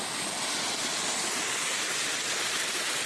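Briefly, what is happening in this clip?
Creek water rushing over granite rocks in small cascades: a steady, even rush of running water.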